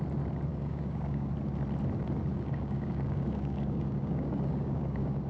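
Rain hitting a motorcycle helmet as a steady hiss with scattered small taps, over the even drone of a BMW R nineT's boxer twin engine at cruising speed.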